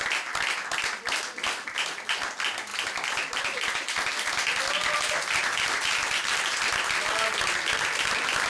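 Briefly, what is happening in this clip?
Audience applauding steadily, a dense patter of many hands clapping.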